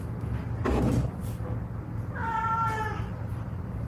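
A domestic cat meows once, a single call just under a second long, about two and a half seconds in. About a second in there is a dull bump, the loudest sound here.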